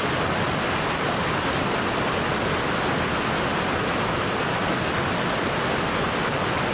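Water rushing steadily over creek rapids and a waterfall, an even, unbroken rush with no change in level.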